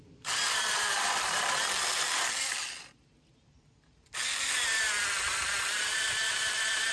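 Tingmengte 24V cordless mini chainsaw running in two bursts as it cuts through a small stick. The first burst starts about half a second in and lasts about two and a half seconds. After a short pause the second starts about four and a half seconds in and runs steadily on.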